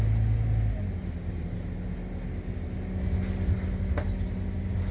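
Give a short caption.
Interior noise of a Scania K230UB city bus on the move.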